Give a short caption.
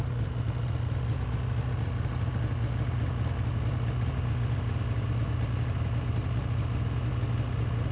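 Snowmobile engine idling steadily, a constant low hum.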